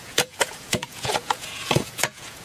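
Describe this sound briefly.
Machete chopping green bamboo stems on a wooden block.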